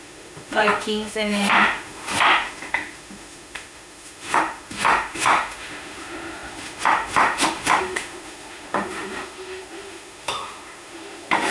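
Kitchen knife chopping vegetables on a cutting board, in irregular clusters of sharp knocks with short pauses between.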